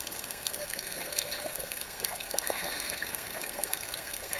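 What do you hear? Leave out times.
Underwater ambience picked up by a camera held below the surface on a shallow reef: a steady low hiss full of faint crackles and clicks.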